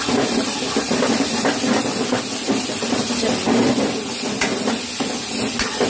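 Tomato-onion masala with green peas sizzling and hissing in a kadhai, while a metal spatula stirs and scrapes through it with short knocks against the pan, the loudest about three and a half seconds in.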